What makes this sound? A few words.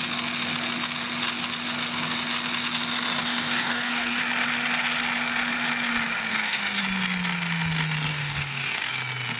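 electric drill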